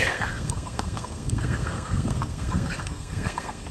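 Footsteps on bare dirt, irregular and uneven, with the rustle of a handheld phone camera being carried.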